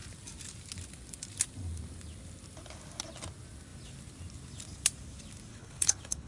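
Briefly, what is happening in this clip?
Dry twigs and grass snapping and crackling as they are laid on and catch in a small kindling fire: irregular sharp cracks, a dozen or so.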